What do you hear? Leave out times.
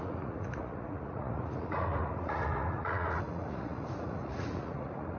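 Fingers sprinkling and brushing potting mix over a plastic seedling tray to cover sown seeds.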